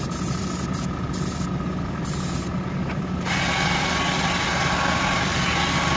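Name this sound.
airbrush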